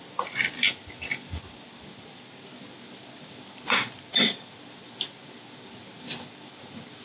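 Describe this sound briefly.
Metal fork clinking and scraping on a ceramic plate while cake is eaten from it: irregular sharp clicks that come in scattered clusters, with quiet gaps between.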